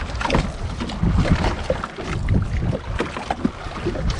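Wind buffeting the microphone and water moving against a small outrigger boat's hull, with scattered small clicks and taps as a sea urchin's shell is picked apart by hand.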